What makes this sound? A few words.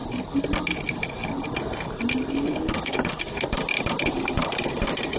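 floor jack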